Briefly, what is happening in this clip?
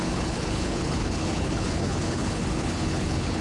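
Steady low hum of heavy engines running.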